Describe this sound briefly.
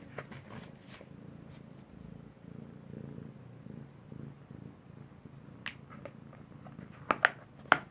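A cat purring steadily while it crunches hard supplement tablets.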